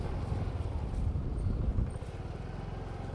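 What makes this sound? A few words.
vehicle engine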